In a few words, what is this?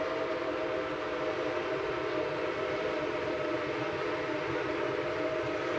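steam whistle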